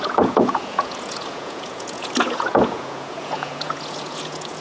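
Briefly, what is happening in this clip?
Canoe paddling: paddles dipping and pulling through calm river water.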